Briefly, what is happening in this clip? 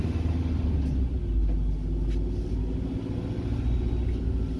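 Bus engine and road rumble heard from inside the passenger cabin of a moving London bus, the engine note rising and falling as it speeds up and slows.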